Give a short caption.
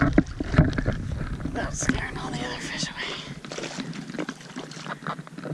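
Handling and wind noise on a chest-mounted action camera, with scuffs, clicks and knocks of fishing gear and footsteps on wet rock, and water sloshing, while a hooked brook trout is played toward the landing net.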